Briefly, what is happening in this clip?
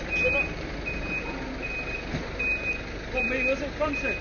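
Scania 94D lorry's diesel engine running and revving as it manoeuvres.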